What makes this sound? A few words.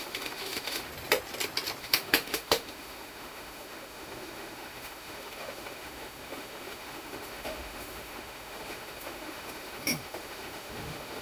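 spoon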